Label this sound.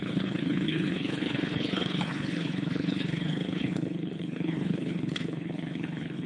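motorcycle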